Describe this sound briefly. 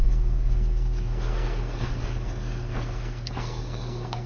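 A cloth rag rubbing and wiping excess gun oil off a Glock 43X barrel, with faint clicks as the metal is handled.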